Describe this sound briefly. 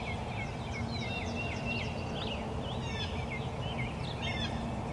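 A wild turkey gobbling, with songbirds chirping throughout and a steady low hum underneath.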